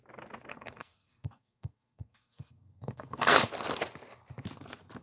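Fabric rustling and crumpling of bedding and clothes as a person shifts about in bed, with a few short knocks of the phone being handled. The loudest burst of rustling comes about three and a half seconds in.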